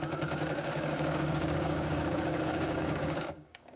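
Computerized sewing machine running a straight stitch at speed through several layers of fabric, a fast steady stitching rhythm, then stopping about three seconds in.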